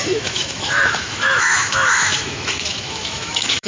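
A bird calling three times in quick succession, the calls about half a second apart, with a couple of sharp knocks right at the start.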